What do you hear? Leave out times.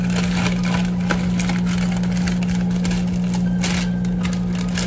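Microwave oven running with a steady low hum, with plastic packaging crinkling and rustling on and off as a resealable pouch of nori seaweed sheets is handled and opened.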